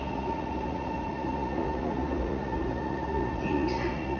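Kawasaki Heavy Industries C151 metro train running: a steady rumble with a steady high whine over it.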